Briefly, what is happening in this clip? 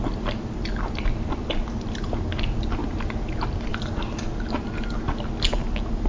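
Close-up eating sounds of a person chewing and smacking mouthfuls of rice and fish curry.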